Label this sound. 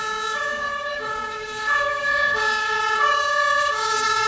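siren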